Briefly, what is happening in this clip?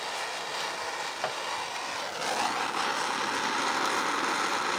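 Heat gun blowing steadily, warming the thread-locked screws of an electric motor's mounting plate to loosen them.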